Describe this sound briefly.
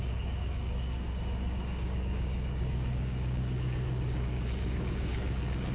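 Diesel-electric locomotive of the State Railway of Thailand hauling a passenger train past close by, its engine a loud, steady deep drone with the noise of the coaches rolling along the track. A faint high whine runs through it.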